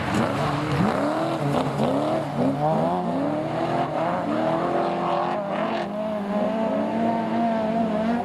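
Several Class 3 autograss racing cars' engines revving hard on a dirt track, their pitch sweeping up and down over and over, then one note held steady at high revs through the second half.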